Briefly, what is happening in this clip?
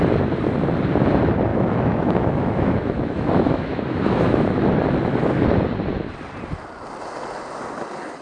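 Wind rushing and buffeting over an action camera's microphone while skiing downhill, mixed with the hiss of skis running on groomed snow.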